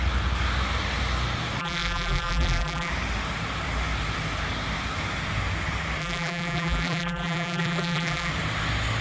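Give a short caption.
Steady road traffic on a wet, snowy road: tyre noise and engines.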